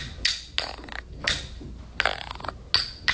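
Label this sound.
clicks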